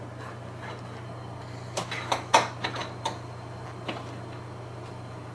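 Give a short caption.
A small light cap being batted about by a cat, clicking and clattering across wooden floorboards in irregular bursts, with a steady low hum underneath.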